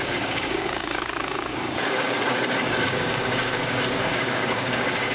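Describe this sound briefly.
Eurocopter EC135 trauma helicopter lifting off and flying overhead: a rapid rotor beat with a high steady turbine whine. The sound changes abruptly a few times.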